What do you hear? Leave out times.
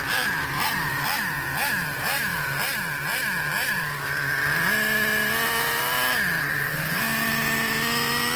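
Small nitro (glow-fuel) RC car engine during break-in.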